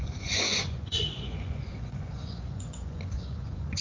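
A person's short, sharp breath close to the microphone about half a second in, followed by a faint click just after a second; otherwise quiet room tone.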